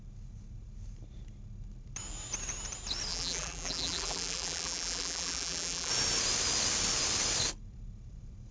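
Cordless drill boring a small kingpin hole partway into a wooden fingerboard deck. It starts about one and a half seconds in, climbs in speed, holds a steady high whine for a few seconds, then stops abruptly.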